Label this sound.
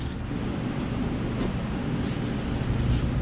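ratchet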